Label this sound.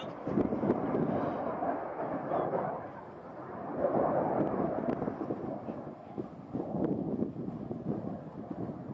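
jet aircraft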